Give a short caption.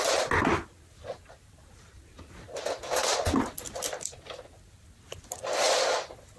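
Fret wire being cut from the coil with end nippers and handled on a bass neck: a handful of sharp snips and clicks spread through.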